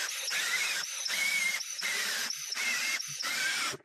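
A man blowing forcefully into a balloon through a bottle-cap nozzle glued to the centre hole of a CD, inflating it in about six or seven hard breaths with short pauses between them. The rushing air carries a wavering, squealing whistle.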